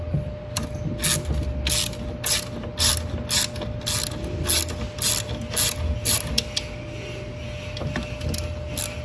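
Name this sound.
ratchet wrench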